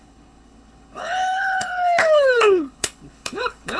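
A man's long, high cry that slides down in pitch, over a run of sharp hand claps about two or three a second, followed near the end by a short rising cry.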